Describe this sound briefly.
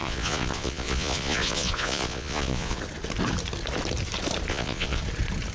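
Mountain bike descending a rocky singletrack: tyres rolling and crunching over stones, with a constant clatter of short rattles and knocks from the bike over a low rumble.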